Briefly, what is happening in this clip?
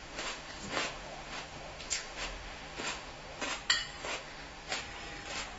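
Eating at the table: a spoon tapping and scraping on a plate.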